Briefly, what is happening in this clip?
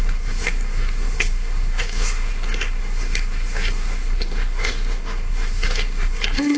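Close-miked biting and chewing of a mouthful of butter naan, with many small wet clicks and crackles from the mouth. The naan is very chewy.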